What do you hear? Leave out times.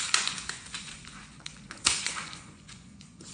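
Thin plastic wrap crinkling and rustling in irregular bursts as it is peeled off a laptop by hand, with short pauses and a couple of soft knocks.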